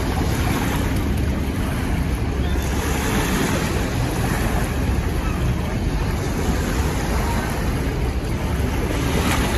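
Steady wind buffeting the microphone in a low rush, with small waves lapping at the rocky shore.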